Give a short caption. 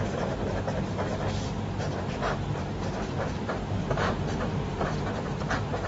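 Pen writing on paper: faint, irregular scratching strokes as words are written out by hand, over a faint steady low hum.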